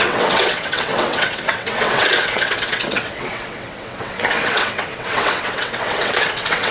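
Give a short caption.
Sticky lint roller rolled back and forth over fabric cushions, its adhesive sheet crackling with each stroke. The strokes come in two spells.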